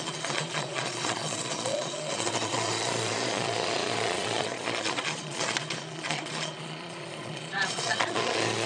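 Electric food processor running steadily, its shredding disc grating chunks of peeled kabocha squash as they are pushed down the feed tube.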